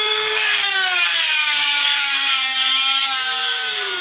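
Dremel rotary tool with a grinding stone running at a high-pitched whine while grinding into a cast-iron rib. Its pitch sags about a second in as the stone bites, rises again past the three-second mark, then falls near the end.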